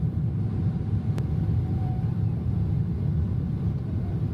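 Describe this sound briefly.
Steady low vehicle rumble.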